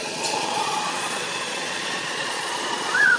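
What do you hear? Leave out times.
Steady outdoor background noise with a few short, high chirps or squeaks.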